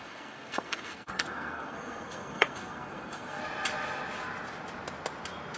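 A few short, sharp stone clicks and knocks as rocks are set down and tapped into sand and soil, the loudest about two and a half seconds in, over a steady background hiss.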